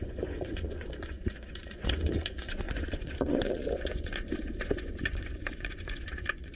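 Underwater sound picked up through a camera's waterproof housing: a steady low rumble of water moving past, with swells of swishing noise and many scattered sharp clicks and crackles.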